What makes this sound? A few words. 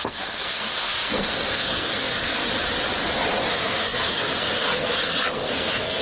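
wok stir-fry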